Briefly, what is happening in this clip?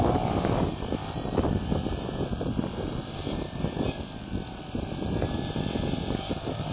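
Quad bike engine revving up and down as the ATV spins and slides in snow.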